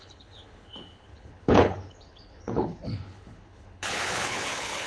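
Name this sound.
garden hose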